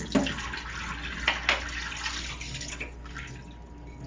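Tea tanning solution poured out of a glass jar into a stainless steel sink, splashing and trickling, with a couple of sharper splashes about halfway; it tails off near the end.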